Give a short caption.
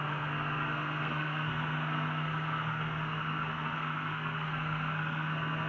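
Ford GT's engine droning steadily at cruise under road and wind noise, heard inside the cabin.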